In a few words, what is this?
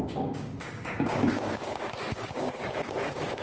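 tapping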